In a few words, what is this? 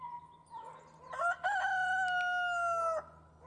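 rooster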